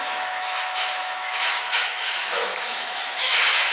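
Room tone: a steady hiss with a faint steady tone, and a single short click about three seconds in.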